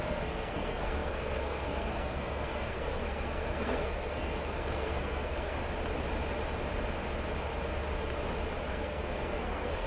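Hummer H3 driving steadily on a wet road: even engine rumble and tyre noise, with a faint light tick about every two seconds.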